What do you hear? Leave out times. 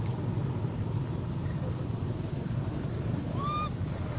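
Steady low rumble of wind on the microphone.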